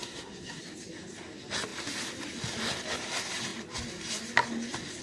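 Paper towel rustling and rubbing as it is folded and handled, with light handling noise and one sharp click a little past the middle.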